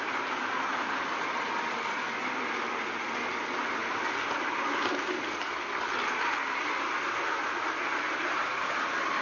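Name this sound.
model train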